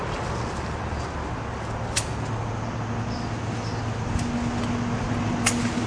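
Two sharp snaps about three and a half seconds apart, from brush being pulled and broken at the hedge, over a steady low outdoor hum.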